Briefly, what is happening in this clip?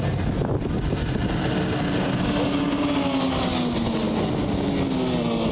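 Sport motorcycles running on a race track at speed.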